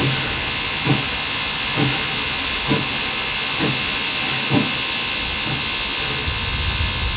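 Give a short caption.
Steam train under way.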